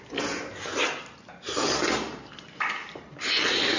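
Biting and chewing sounds of a person eating a braised pork elbow held in the hands, in a series of short bursts, the loudest near the end.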